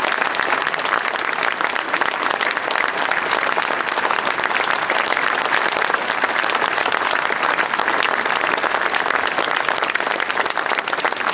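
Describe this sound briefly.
A large audience applauding steadily, dense even clapping from many hands.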